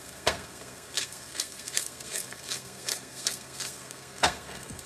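Hand-twisted salt and pepper grinder being worked, giving short crunching rasps about two to three times a second. A heavier knock comes about half a second in, and a louder, sharper one near the end.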